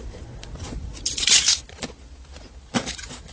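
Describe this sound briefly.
Plastic shrink-wrap on a cardboard box being slit with a utility knife and torn off: scattered sharp crackles and crinkles of the cellophane.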